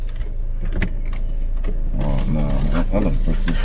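Steady low hum of a car heard inside the cabin, slowly growing louder, with a few light clicks in the first second and a half. In the second half a person makes a drawn-out, wavering voice sound.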